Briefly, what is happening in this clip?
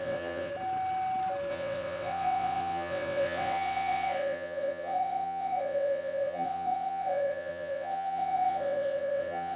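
Level-crossing warning alarm sounding continuously, alternating steadily between a high and a low tone.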